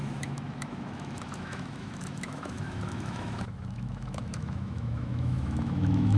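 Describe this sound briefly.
A heavy truck's diesel engine running.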